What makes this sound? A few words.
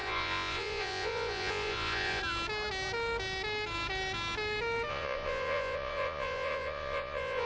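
bus horn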